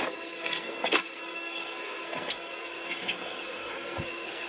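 Electric hand mixer running steadily, its beaters whisking pancake batter in a plastic measuring jug, with a few sharp clicks in the first few seconds.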